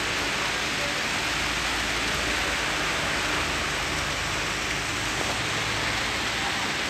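Rain falling on a steel sheet roof, heard from beneath it as a steady, even hiss.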